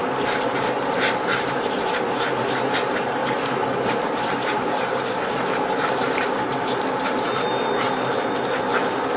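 Handwriting: a pen scratching out quick strokes, in runs with short pauses, over a faint steady hum.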